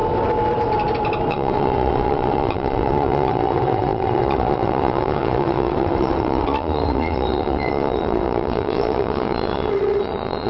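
DAF DB250LF double-decker bus heard from inside the lower deck while under way: engine and Voith three-speed automatic gearbox running, with a whine that slowly drops in pitch. A brief louder tone sounds near the end.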